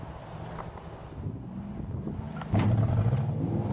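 A battered demolition-derby car's engine running, then a sharp knock about two-thirds of the way in, after which the engine gets clearly louder as the car accelerates toward the camera.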